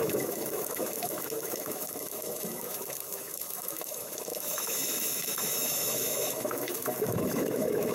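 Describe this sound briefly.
Scuba regulator breathing heard underwater.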